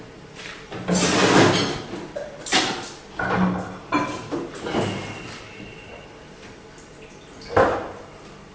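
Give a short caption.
Dishes and cutlery being washed up by hand at a kitchen sink: irregular clinks and clatters of crockery, with some splashing water.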